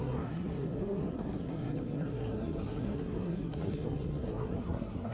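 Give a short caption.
Moving Yamaha scooter ridden over a wet, rough gravel road: wind buffeting the microphone over the engine running and the tyres rattling on loose stones, with irregular knocks from bumps.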